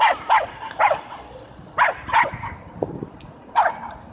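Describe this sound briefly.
Dogs barking in quick runs of two or three sharp barks, again and again, while chasing a radio-controlled truck.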